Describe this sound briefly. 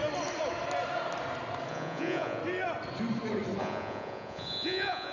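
Basketball being dribbled on a hardwood gym floor during play, with players' and spectators' voices throughout, in a large gym hall.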